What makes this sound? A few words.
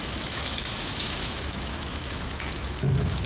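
frying food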